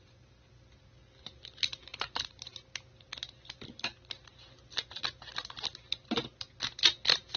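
A stack of trading cards being handled and shuffled by hand: a quick, irregular run of sharp clicks and rustles that starts about a second in and stops shortly before the end.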